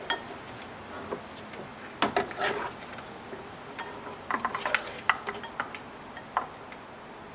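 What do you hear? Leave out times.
Metal hand tools clinking and tapping against engine parts as screws are undone in a car's engine bay: scattered, irregular clicks.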